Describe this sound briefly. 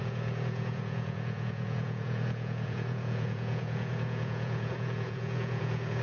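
Diesel engine of a Husqvarna FS4800D walk-behind concrete saw running steadily at idle.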